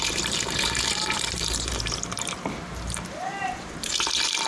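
Ginger water being poured onto meat in a pot: splashing and trickling liquid, with a louder burst of splashing about three and a half seconds in.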